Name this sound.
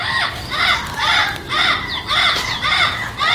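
bird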